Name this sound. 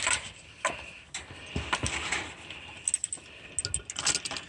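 handling noise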